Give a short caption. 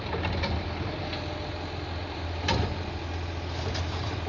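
Side-loading garbage truck's diesel engine idling and creeping forward between bins.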